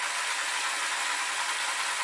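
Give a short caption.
A couple of clicks as the tilt head of a KitchenAid stand mixer is lowered onto the bowl.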